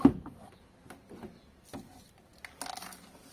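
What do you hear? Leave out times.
Handling noises at a front-loading washing machine as laundry is loaded: clothes rustling, with scattered sharp knocks and clicks against the drum, door and detergent drawer.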